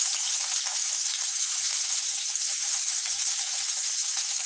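Sliced onions frying in hot oil in a kadai: a steady, high sizzling hiss.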